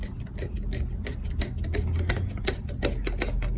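Quick, irregular clicking and ticking, several clicks a second, as a thermostatic controller is screwed back onto a steam radiator valve, over a low steady hum.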